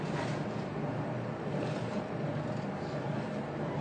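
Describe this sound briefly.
Four-outlet charcoal briquette extruding press running steadily, a loud even motor and gearbox drone with a steady hum as it pushes out charcoal sticks, with a few faint knocks.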